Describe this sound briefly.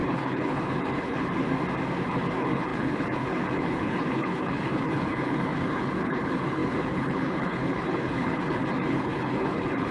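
Draft inducer motor of a Goodman 80% single-stage gas furnace running with a steady hum.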